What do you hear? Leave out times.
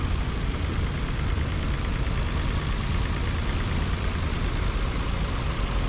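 Farm tractors' diesel engines running steadily as several tractors pull away and drive past one after another.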